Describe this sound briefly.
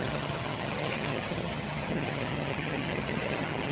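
Small sea waves breaking and washing up a sandy beach, a steady rushing surf, with wind buffeting the microphone.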